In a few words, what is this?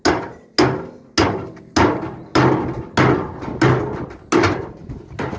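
hammer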